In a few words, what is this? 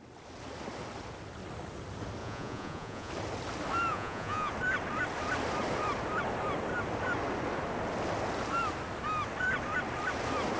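ocean waves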